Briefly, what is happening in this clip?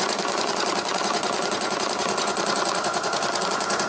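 Domestic electric sewing machine running continuously at a rapid stitch rate, doing free-motion stitching as the fabric is guided freehand under the needle.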